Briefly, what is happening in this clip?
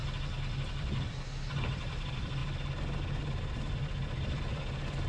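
Small fishing boat's engine running steadily, a constant low drone under the deck.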